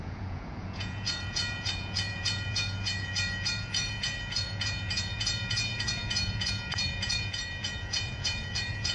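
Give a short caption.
Railroad crossing bell ringing with rapid, even strokes as the crossing signals activate.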